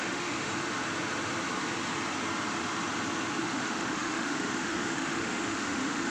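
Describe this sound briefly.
Battered banana slices frying in hot oil in a stainless steel pan, a steady sizzle.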